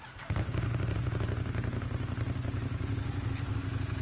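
Ducati Monster 821's 821 cc L-twin engine starting about half a second in, then running loud and steady at idle.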